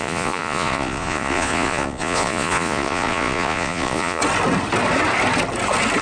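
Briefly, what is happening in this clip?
A long steel rod stirring sugar into water in a large aluminium pot: continuous scraping and swishing, with sharp metallic clinks as the rod knocks against the pot.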